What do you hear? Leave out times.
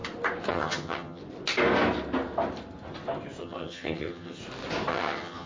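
Foosball table in play: irregular sharp knocks and bangs as the ball is struck by the rod figures and hits the table walls, with rods banging against their stops. During the rally a goal is scored.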